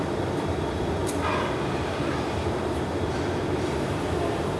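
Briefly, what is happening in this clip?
Steady roar of a glassblowing hot shop's furnace and glory-hole burners, with a few short, sharp clinks scattered through it.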